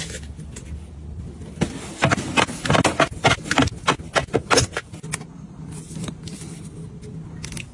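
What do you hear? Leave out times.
Close handling sounds of plastic bottles being unpacked from a cardboard case and set onto a plastic fridge shelf, in quick runs of small clicks and knocks.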